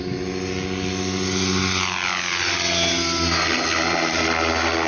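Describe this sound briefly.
Align T-Rex 600 radio-controlled helicopter in flight: the buzz of its rotor and drivetrain rises and falls in pitch as it manoeuvres.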